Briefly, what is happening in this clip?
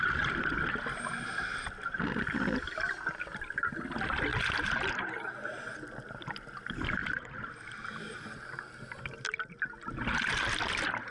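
Scuba diver breathing through a regulator underwater.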